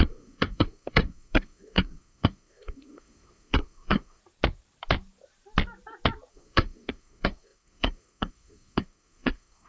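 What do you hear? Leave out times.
A baby's hands slapping a hard surface close to the microphone.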